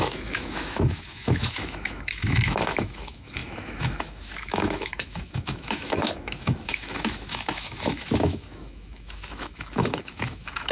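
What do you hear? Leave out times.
A small metal blade scraping and chipping the crumbly outer layer off a large block of moka clay: irregular scrapes and small cracks as flakes break away, with a couple of short pauses.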